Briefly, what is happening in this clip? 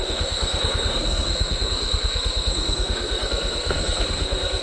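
Single-cylinder engine of a Honda dual-sport dirt bike running steadily at low revs with an even, fast low putter.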